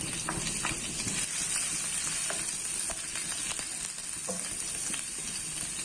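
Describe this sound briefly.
Chopped garlic sizzling steadily in hot oil in a frying pan, stirred with a wooden spatula, with scattered light clicks.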